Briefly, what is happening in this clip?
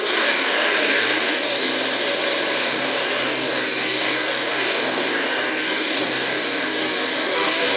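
International Harvester farm stock tractor's diesel engine working hard under load while pulling a weight-transfer sled, pouring black smoke.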